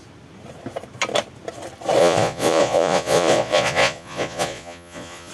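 Sliding paper-trimmer blade drawn along its rail through a sheet of cardstock: a rasping cut lasting about two seconds in the middle, with a few clicks before and after.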